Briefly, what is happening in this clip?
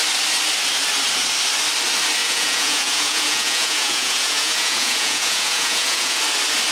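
Handheld electric drill with a paddle mixer churning a slurry of household organic waste and water in a plastic bucket: a steady motor whir over the loud hiss of the churning mix, with the motor's pitch wavering.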